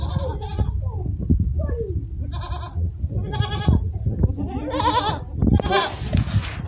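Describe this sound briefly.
Makhi Cheeni goats bleating again and again, one wavering call after another.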